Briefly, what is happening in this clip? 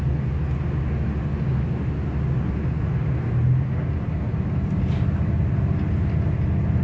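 Steady rumble of a moving V/Line regional passenger train, heard inside the carriage.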